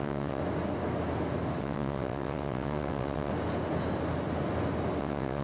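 Airbus A319 cabin noise in flight: a steady, even rush of airflow and jet engine rumble, with no rise or fall.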